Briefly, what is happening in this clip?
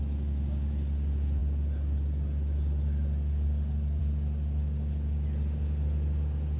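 Irish Rail 2800 Class diesel multiple unit heard from inside the carriage while under way: the diesel engine and running gear make a steady low drone.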